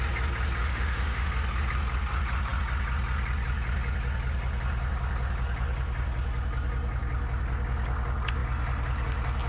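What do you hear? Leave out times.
1992 Chevrolet 6.2L diesel V8 idling steadily through a 3-inch exhaust with a Flowmaster 40 muffler and a 4-inch tailpipe.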